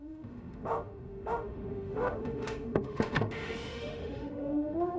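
A farm dog barking in short bursts, over a steady held whining tone. About midway there are a few clicks and a creak as the wooden door is opened.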